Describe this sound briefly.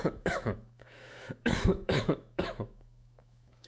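A man coughing in fits: three quick coughs.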